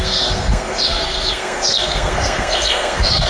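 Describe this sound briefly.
GB Railfreight Class 66 diesel locomotive, with its two-stroke V12 engine, approaching at the head of a container freight train.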